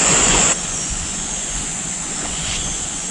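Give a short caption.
Steady high-pitched insect drone over stream water.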